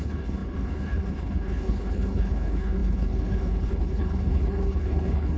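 Freight train's diesel-electric locomotives passing close by: a deep engine rumble with a steady high whine over it, growing a little louder as the units come past.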